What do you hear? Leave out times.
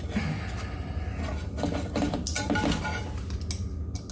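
Scattered clicks, knocks and scrapes as a knobby scooter tire is worked onto its metal wheel rim by hand, rubber rubbing against the rim and a metal tool clinking.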